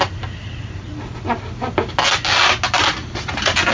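Felt-tip marker drawing stripes on an inflated latex balloon: the tip squeaks and rubs across the rubber in a series of strokes, a brief squeak at the start, one longer stroke in the middle and several short ones near the end.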